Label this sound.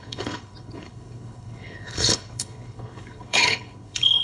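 chewing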